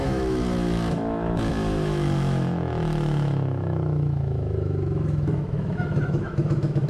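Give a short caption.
Yamaha Aerox 155 scooter's single-cylinder engine breathing through an aftermarket SC Project exhaust.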